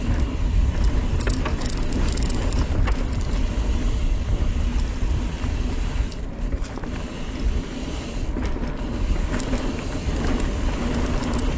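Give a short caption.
Mountain bike riding down a dirt trail: wind rushing over the camera microphone, tyres rolling on the ground, and scattered knocks as the bike goes over rough terrain.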